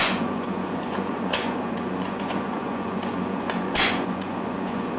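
Red plastic toy camera clicking as it is worked: two louder clicks about four seconds apart with a fainter one between, over a steady background hiss and hum.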